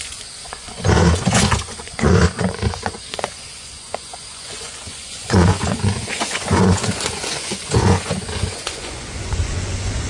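Irregular rustling and thuds of someone walking through dense leafy coffee bushes: leaves brushing past and footfalls in two clusters, with quieter stretches between.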